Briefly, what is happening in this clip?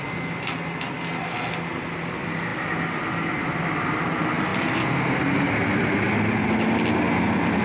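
Stick (arc) welding on a truck's steel rear underrun bar with a small inverter welder: a steady crackling hiss of the arc with scattered sharp clicks, over a low pulsing hum.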